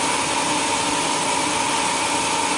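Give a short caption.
Large band sawmill running steadily, its band blade set in a huge log: an unbroken mechanical noise with a constant high whine.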